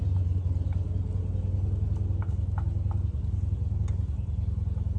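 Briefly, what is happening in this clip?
A spatula stirring and scraping grits in a frying pan, small scattered clicks and taps.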